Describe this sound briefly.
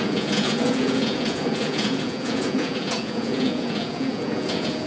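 Ship-to-shore container gantry crane running.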